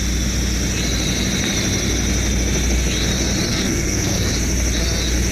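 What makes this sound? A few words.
insects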